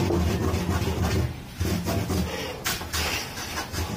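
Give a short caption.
Pencil work on sketch paper.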